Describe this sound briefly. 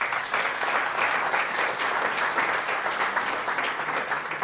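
Audience applauding.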